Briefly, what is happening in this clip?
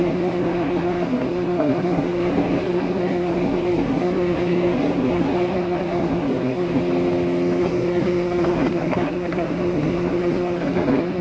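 Engine of a fully loaded passenger speedboat running at high speed with a steady, unchanging note, over a constant rushing noise.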